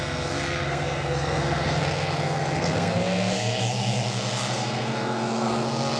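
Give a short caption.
Engines of two racing boats running hard.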